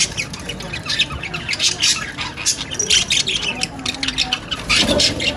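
Several budgerigars chattering and squawking together: a dense run of short, rapid chirps and squawks, with a louder, fuller burst about four and a half seconds in.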